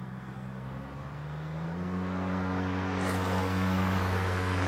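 A motor vehicle passing by: a steady engine hum that swells over a few seconds, then drops in pitch and fades near the end as it goes past.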